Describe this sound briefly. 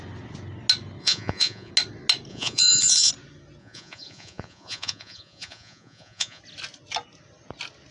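Hand tools tapping and clinking on the metal of a stopped 4 hp F170 diesel engine as it is worked on: sharp ringing metal strikes in quick runs.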